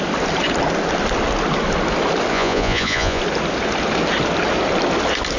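Sea water lapping and washing against shoreline rocks, a steady wash, with a few short clicks about three seconds in and again near the end.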